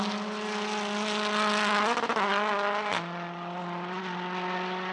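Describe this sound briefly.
Turbocharged 1.6-litre four-cylinder engines of Volvo S60 Polestar TC1 race cars accelerating hard and passing by, the engine note rising through each gear with sharp upshifts.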